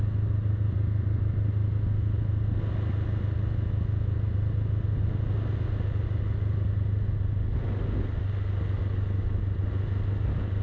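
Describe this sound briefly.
Honda Rebel 500's parallel-twin engine running steadily as the motorcycle is ridden slowly downhill, a constant low hum with no revving.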